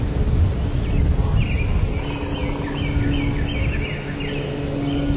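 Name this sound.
turkey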